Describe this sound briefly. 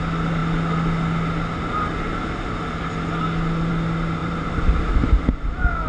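Steady drone of a Short Skyvan's twin Garrett TPE331 turboprops heard from inside the cabin, over rushing wind through the open rear door.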